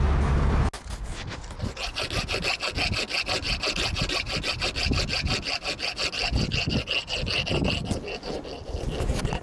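Car engine and road noise inside the cabin, cut off suddenly about half a second in. Then rapid back-and-forth strokes of a hand tool working the steel seat bracket, about five a second, with a ringing metallic scrape.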